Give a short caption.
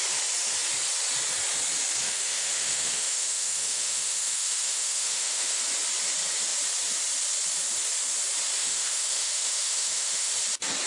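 Steam hissing loudly and steadily from standing steam locomotives.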